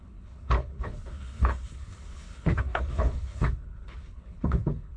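Wooden slatted fold-down bench being swung down from the wall of a camper van and sat on: a string of wooden knocks and clatters, the loudest about a second in, over a steady low rumble.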